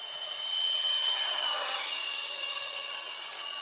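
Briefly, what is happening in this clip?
High whine of a Detrum 70mm electric ducted fan driving a foam flying-wing RC jet in flight. It swells several times as the jet passes close, and the pitch drops as it goes by.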